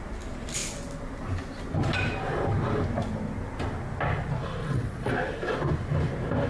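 Metal clunks, knocks and scraping as a direct-drive washer's motor and transmission assembly is worked loose and slid out from under the tub, with a sharper metallic clatter near the end.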